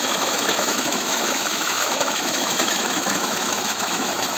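Water gushing steadily from a pump's outlet pipe, splashing into plastic tubs.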